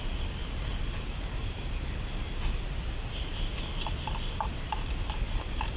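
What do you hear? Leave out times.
Steady night chorus of jungle insects, high thin trilling tones, one of which starts and stops several times.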